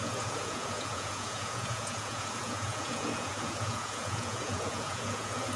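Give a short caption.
Sliced onions frying in oil in a wok, a steady sizzle with a few faint crackles. The onions have gone translucent but are not yet browning.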